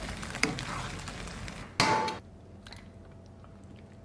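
Tofu in a thickened chili sauce sizzling and simmering in a wok as a metal ladle stirs and scoops it, the sizzle fading. About two seconds in, the ladle strikes metal with one sharp clang that rings briefly. After that come only faint clinks as the tofu is ladled onto a stainless steel plate.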